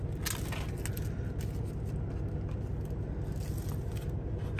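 Plastic film being peeled and crinkled off a tray of raw chicken breasts, with a couple of sharp crackles, one about half a second in and one near the end. Under it runs the steady low hum of the semi truck idling.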